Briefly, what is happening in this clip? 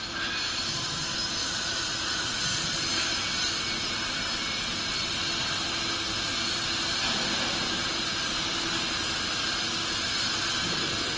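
Steady industrial noise of a pipe-welding workshop.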